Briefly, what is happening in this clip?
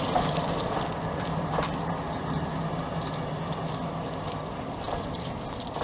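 Class 33 diesel locomotive running steadily as it pulls away.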